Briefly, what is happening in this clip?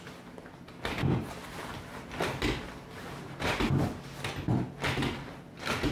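Folding portable cot frame being pulled up by its top rails: about six irregular knocks and rattles of the rails and their joints as they are worked toward the locked position.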